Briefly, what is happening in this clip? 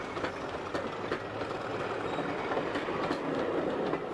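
A Class 37 diesel locomotive passes under power.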